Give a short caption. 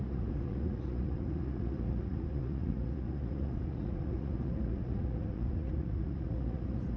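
Cabin noise inside an Airbus A220-100 taxiing: a steady low rumble from its Pratt & Whitney PW1500G geared turbofan engines at low power, with a steady whine over it.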